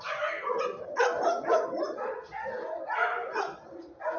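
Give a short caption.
Many dogs barking at once in a shelter kennel block, with barks and yips overlapping in an unbroken din.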